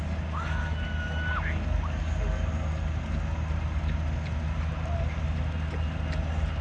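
Distant fairground din across an open field: a steady low rumble of ride machinery, generators and traffic. A brief high whistle-like tone sounds about half a second in.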